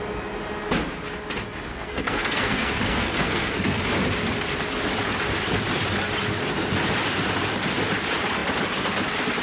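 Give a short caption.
A twin-shaft industrial shredder runs under load, its cutter discs tearing and crushing material with continuous cracking and splintering over a steady drive hum.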